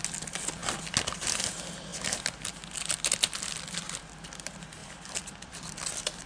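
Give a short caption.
Thin plastic sleeve and a transparent stamp sheet being handled, crinkling and rustling in irregular short crackles.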